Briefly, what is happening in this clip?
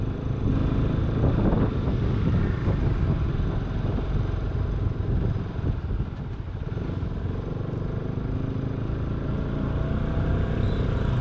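Motorcycle engine running under way, with road and wind noise; the engine note and loudness rise and fall several times as the throttle changes.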